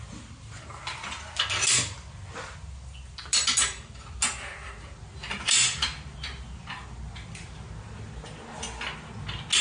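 Sharp metal clanks and clinks of steel round stock and the bender's pins and dies being handled on a manual bench metal bender. About half a dozen separate knocks, the loudest about one and a half seconds in, about five and a half seconds in and near the end.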